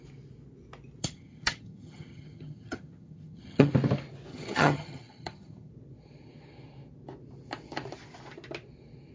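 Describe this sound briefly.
Scattered plastic clicks and knocks from handling a portable power station: an AC plug pushed into its outlet and the unit's buttons pressed.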